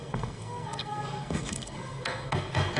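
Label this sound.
dissecting pins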